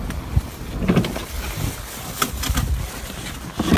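Car moving slowly along a rough mountain track, heard from inside with the window open: a low rumble with scattered small knocks and rattles, and a few louder knocks near the end.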